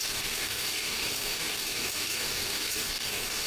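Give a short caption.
Anchovies frying in oil in a frying pan.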